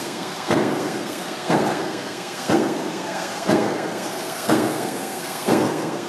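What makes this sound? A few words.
metalworking machine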